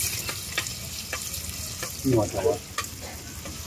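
Chicken curry sizzling as it fries in a pan while it is stirred, the spoon clicking against the pan several times. A short vocal sound breaks in a little over two seconds in.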